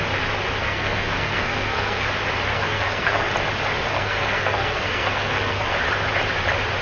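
Steady hiss of background noise with a low hum, and a few faint light taps and splashes as milk is poured from a carton into a plastic tub of flour and stirred.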